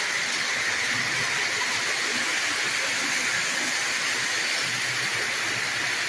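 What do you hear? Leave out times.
Lionel O-gauge toy trains running on three-rail track.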